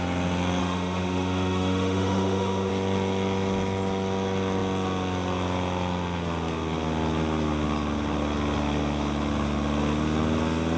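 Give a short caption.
Airboat engine and caged propeller running hard, loud and steady.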